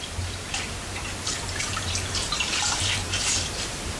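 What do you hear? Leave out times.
Damp cloth being wiped over gloss-painted wooden banister spindles by rubber-gloved hands, making many short squeaks and light taps against the wood.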